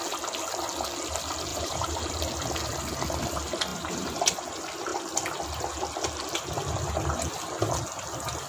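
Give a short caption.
Tomato-onion fish curry gravy simmering in a pot, a steady bubbling with a few small clicks.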